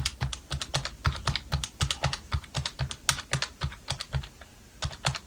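Calculator keys tapped in quick succession, a rapid run of light clicks with a short pause near the end, as amounts are added up.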